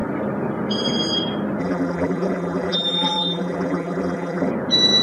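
Casablanca Artisan ceiling fan's IntelliTouch control beeping in demo mode: three short high beeps about two seconds apart, each a little higher than the one before, over a steady background whir.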